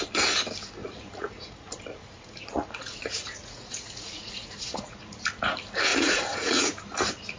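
Close-up wet chewing and lip-smacking of saucy braised meat eaten off the bone, in irregular sticky clicks and smacks. A louder run of smacking comes about five and a half seconds in.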